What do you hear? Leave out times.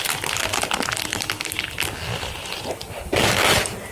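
Cardboard shipping box and its packing being handled and pulled apart: cardboard and packing material crinkling and tearing, with knocks and thuds as pieces are lifted out. The handling comes in bursts.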